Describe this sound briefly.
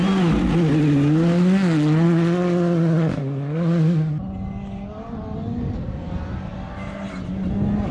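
Rally2 rally cars' turbocharged four-cylinder engines at full stage pace on gravel, the engine note rising and falling quickly through gear shifts and lifts, with gravel and tyre noise.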